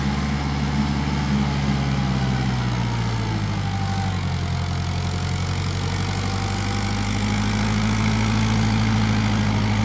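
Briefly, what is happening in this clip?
Kubota four-wheel-drive tractor's diesel engine running steadily under load while it pulls a rotavator through wet mud, growing louder as it comes closer.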